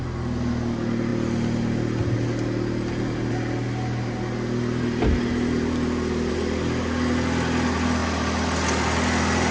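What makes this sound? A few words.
car engine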